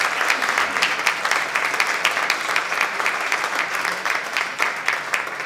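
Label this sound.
audience applause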